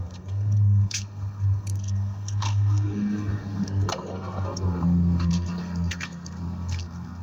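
A pet chewing, with scattered crunchy clicks over a low steady hum.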